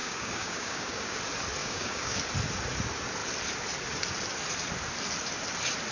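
Steady outdoor rushing noise, wind or water, with a few brief crackles of footsteps on grass and fallen leaves.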